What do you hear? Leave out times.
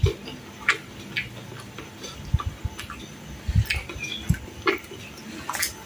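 Close-miked chewing of crispy fried tahu bakso with rice: scattered crunches, low jaw thuds and wet mouth clicks.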